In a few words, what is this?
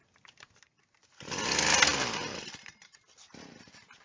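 string trimmer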